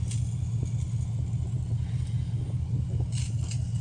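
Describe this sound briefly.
Steady low rumble on a ship's open deck at sea.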